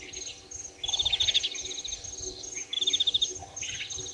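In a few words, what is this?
bird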